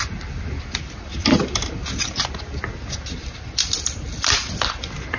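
Handling of an opened cordless-tool battery pack of five 18650 lithium cells: a few sharp clicks and taps of its plastic case and cells against the hands, the loudest a little over a second before the end.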